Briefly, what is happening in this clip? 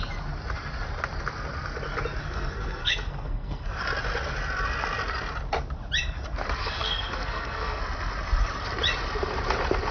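A small-scale RC 6x6 truck's electric motor and gears whir, rising and falling as it crawls. Wind rumbles on the microphone, and short, high chirps come now and then.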